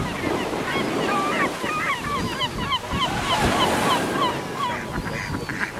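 Birds calling in a quick run of short chirping notes, loudest through the middle, over a steady wash of wind and lapping water.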